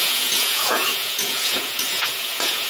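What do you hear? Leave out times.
Onion and spice masala sizzling in a wok while it is stirred and scraped with a steel spatula, the paste frying down after a splash of water was added. The sizzle swells and eases.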